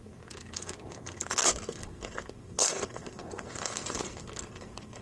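Clear plastic bag crinkling and rustling as it is worked off a handheld multimeter, with two sharper crackles about a second and a half and three seconds in.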